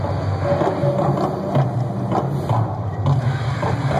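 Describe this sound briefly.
Mirage volcano show eruption: a dense, noisy wash of fire and water effects over low pulses that come in a loose rhythm, from the show's soundtrack mixed with the gas fireballs and fountain spray.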